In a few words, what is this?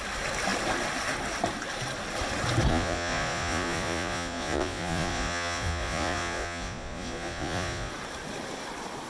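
lake waves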